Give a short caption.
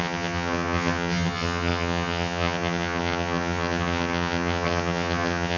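Jeep Gladiator Rubicon driving through a muddy water crossing, its tyres pushing and splashing through the water, with a steady low engine rumble underneath.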